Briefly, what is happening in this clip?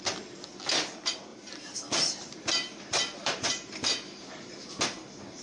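Small wooden rolling pin knocking and clacking on a metal tabletop while dough is rolled out.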